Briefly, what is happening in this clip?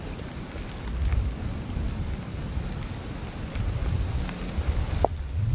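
Rain falling on tree leaves.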